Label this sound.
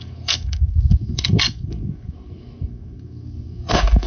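pistol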